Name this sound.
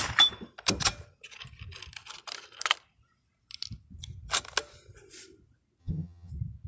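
rifle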